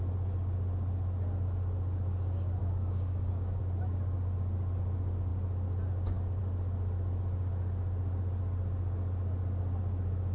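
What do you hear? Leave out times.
A steady, unbroken low mechanical hum, like an idling engine, with no fireworks bursts.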